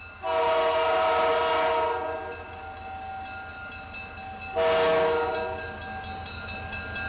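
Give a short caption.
A diesel locomotive's multi-chime air horn blowing the grade-crossing signal as the train approaches: a long blast, a short one.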